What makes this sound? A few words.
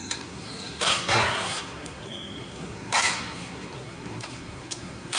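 hand tools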